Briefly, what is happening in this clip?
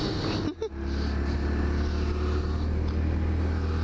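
Honda Grom's small single-cylinder four-stroke engine running under way on the road, with wind rushing over the helmet microphone.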